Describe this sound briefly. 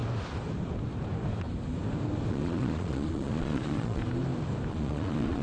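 Sea-Doo GTR jet ski's engine revving up and down as the craft rides over small waves.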